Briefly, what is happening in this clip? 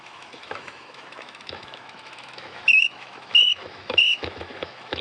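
Mountain bikes being walked up a dirt trail: footsteps and the clicking and rattling of the bikes.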